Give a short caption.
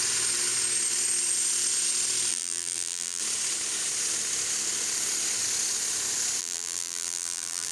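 Light super stock pulling tractor's turbocharged engine running hard through a pull.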